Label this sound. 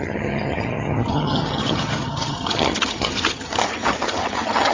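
bicycle tyres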